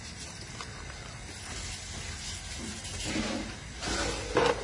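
Raw rice being washed by hand in water in a large aluminium pot: wet swishing and splashing of grains and water against the metal, getting louder in the last couple of seconds.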